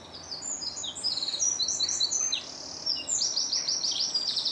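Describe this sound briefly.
Small songbirds singing: a few short, high chirps.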